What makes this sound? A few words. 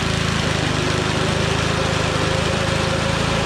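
lawn mower engine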